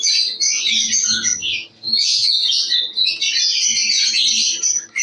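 Flock of lovebirds chattering and squawking continuously in shrill, high calls, with a brief lull about two seconds in.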